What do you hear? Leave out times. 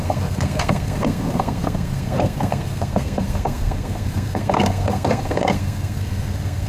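Scattered clicks and knocks of hands working on top of a V8 engine, handling the parts on the intake.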